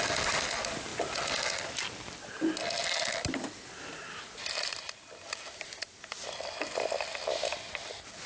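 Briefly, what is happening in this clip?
Old baitcasting fishing reel clicking in bursts of rapid ticks as a hooked fish is played and reeled in.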